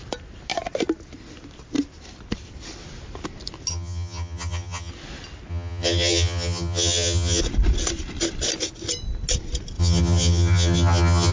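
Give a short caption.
Metal clinks and knocks of a backpacking stove system's pot, lid and burner being handled and fitted together.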